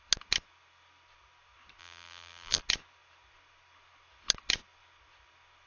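Computer mouse button clicking: three quick double clicks a couple of seconds apart, over a steady low hum.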